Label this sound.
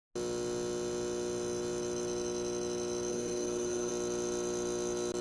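neon sign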